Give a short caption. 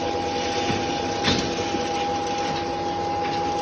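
A 3 HP suction-fed maize grinder machine running steadily, with a constant high whine over a machine rush while it draws dried maize kernels up through its intake pipe.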